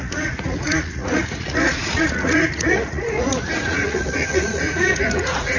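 A flock of ducks by a pond calling continuously, with many short quacks overlapping one another.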